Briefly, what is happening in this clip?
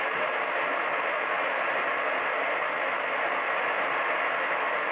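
Medium-wave AM radio receiver giving out steady hiss and static, muffled with nothing above the treble, with no programme audible.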